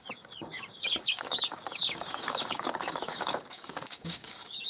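Chicks peeping in a cardboard box: rapid, high, short chirps, thick for the first three seconds or so, thinning out, then a few more near the end. Hands moving the chicks and the cardboard flaps add rustling and scraping.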